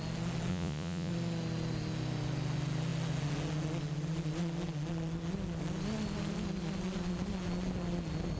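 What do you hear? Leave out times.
Quadcopter's electric motors and propellers humming in flight, heard from the GoPro on board: several close tones whose pitch shifts as the throttle changes.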